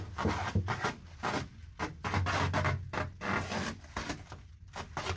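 Foil tape being pulled off its roll and pressed around foil-faced bubble insulation on a duct: a rapid run of short, scratchy rustles and crinkles.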